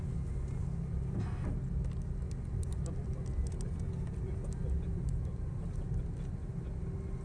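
Cabin noise of an Airbus A340-313 taxiing, heard from a seat behind the wing: a steady low rumble of the engines and rolling gear with a steady hum over it. There is a brief swell of noise about one and a half seconds in, and light clicks of cabin fittings through the middle.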